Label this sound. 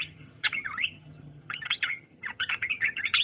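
yellow-vented bulbul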